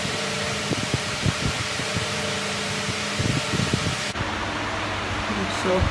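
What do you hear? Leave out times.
Electric fan running with a steady hiss and hum, with frequent soft knocks and rubs of hands handling things close to the microphone.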